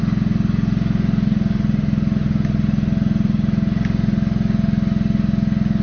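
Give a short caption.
Small petrol engine of a home-fixed off-road buggy idling steadily.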